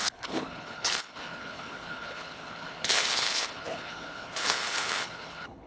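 MIG welding arc laying short tack welds on sheet steel: four separate bursts of crackling hiss, two brief ones in the first second, then two longer ones of under a second each, about 3 and 5 seconds in.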